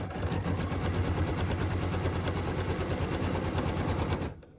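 Computerised embroidery machine stitching a tack-down line through quilt fabric, a fast even run of stitches. It stops about four and a half seconds in.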